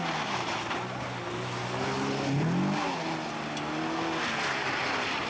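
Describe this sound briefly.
Renault Clio rally car engine revving hard, its pitch climbing and dropping over and over through gear changes and lifts.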